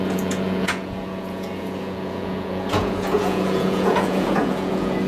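Otis Series 1 elevator car with a steady hum, a floor-button click about half a second in, then more clicks and knocks as the doors shut and the car gets ready to move.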